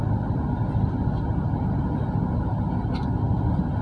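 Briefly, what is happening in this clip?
Bus engine and road rumble heard from inside the passenger cabin: a steady low drone, with two faint ticks or rattles.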